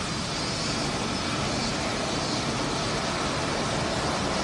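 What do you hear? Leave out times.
Suspended monorail train approaching and pulling into the station, its running noise growing steadily louder.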